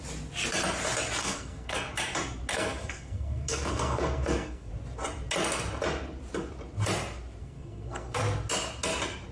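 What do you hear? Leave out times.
Irregular metal clicks, clinks and knocks of a hand tool working the screws that hold a barber chair's metal footrest, as they are tightened down hard.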